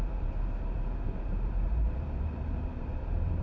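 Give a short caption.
Steady tyre and engine noise inside a car's cabin at highway speed.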